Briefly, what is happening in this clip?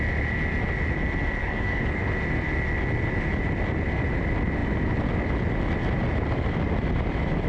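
Vehicle engine running steadily on the move over a dirt trail, with a steady high whine over the rumble.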